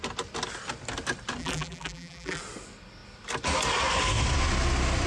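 A run of light clicks and knocks, then, about three and a half seconds in, a VW Multivan T5's 2.0 TDI biturbo diesel engine starts and settles into a steady idle, heard from inside the cab.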